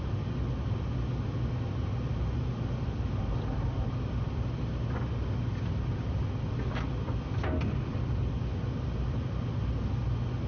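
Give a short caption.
Steady low hum of running commercial-kitchen machinery, unchanging throughout.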